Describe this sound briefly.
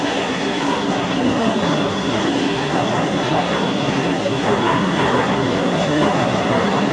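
Electric metro train in an underground station.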